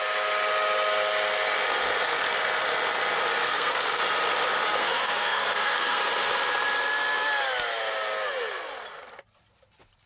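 Atlas 40V brushless electric chainsaw running flat out and cutting into a palo verde branch: a steady motor whine over the hiss of the chain. Near the end the whine slides down in pitch as the motor slows, and the sound cuts off sharply.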